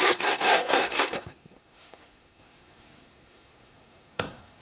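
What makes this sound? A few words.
handsaw, hammer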